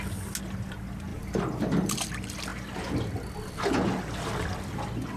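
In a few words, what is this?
water lapping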